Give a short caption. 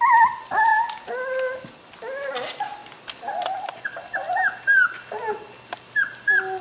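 Border Collie puppies yipping and whining as they play-wrestle, with many short high calls overlapping at different pitches.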